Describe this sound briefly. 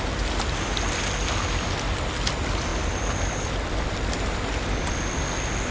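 Outdoor ambience dominated by a low wind rumble on the microphone over an even hiss of water.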